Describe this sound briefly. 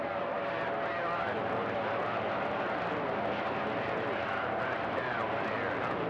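CB radio receiver on channel 28 with the band open.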